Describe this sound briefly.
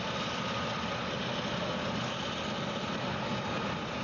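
Claas Jaguar 970 forage harvester's MAN V8 engine running steadily under load while chopping maize, with a tractor running alongside.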